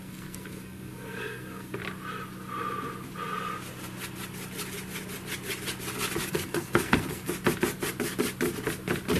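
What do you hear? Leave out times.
Bristle brush scrubbing and dabbing oil paint onto a hard MDF board.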